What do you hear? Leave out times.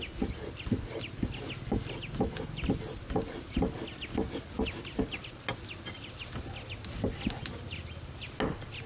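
Kitchen knife cutting raw pork on a thick wooden chopping block.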